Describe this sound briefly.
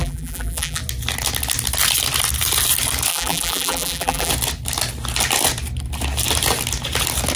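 Plastic wrapper of a Panini Prizm basketball card pack torn open and crinkled in the hands.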